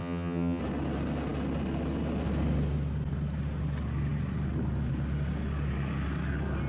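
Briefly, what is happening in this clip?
Sany SY75 mini excavator's diesel engine running steadily while it digs and loads, with a deep, even hum.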